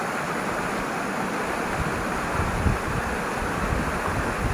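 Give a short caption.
A fast, swollen mountain river rushing with a strong current, a steady loud noise of water.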